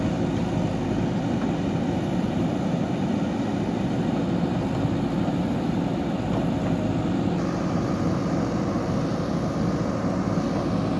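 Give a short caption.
JCB 3DX backhoe loader's diesel engine running steadily.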